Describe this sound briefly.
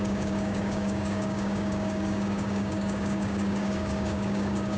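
A train running steadily, heard from the driver's cab: a constant hum over even running noise, with no change in pace.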